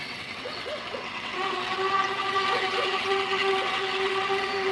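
Steam whistle of a ČSD class 498.1 'Albatros' three-cylinder express steam locomotive, one long steady blast starting about one and a half seconds in, over a growing rush of train noise.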